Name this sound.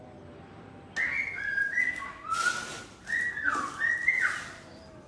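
whistling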